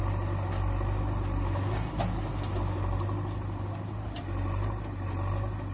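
Heavy-machine engine idling steadily, a low, even hum that starts abruptly, with a few short, sharp clicks in the middle.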